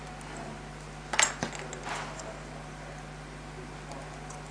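Hard plastic model-kit parts being handled: a short clatter of light clicks about one and a half seconds in, then a softer one shortly after, over a faint steady hum.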